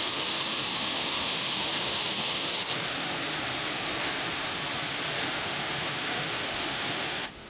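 Steady hiss of outdoor ambient noise. It changes abruptly about two and a half seconds in and drops much quieter near the end, stepping down at cuts between shots.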